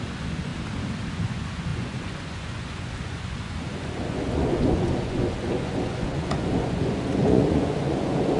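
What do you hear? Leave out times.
Thunder rolling over steady rain.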